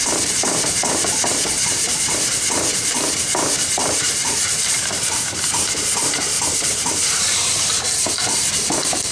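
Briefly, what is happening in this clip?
Jet jointer knives in a sharpening jig being stroked back and forth on wet 20-micron 3M micron-graded abrasive film, a repeated scraping rub.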